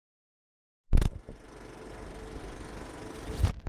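Silence, then about a second in a sudden loud bang followed by a steady mechanical noise that slowly grows louder, ending in another hit and cutting off abruptly just before the end.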